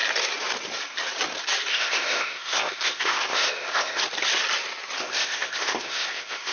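Wide Taiga hunting skis sliding and crunching over fresh snow in a ski track, a continuous uneven scraping made of short scrapes from each stride.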